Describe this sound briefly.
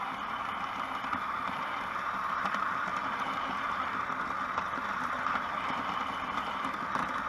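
Large-scale garden model train running along outdoor track, a steady hum from its motor and gearing with faint scattered clicks and rattle from the wheels on the rails.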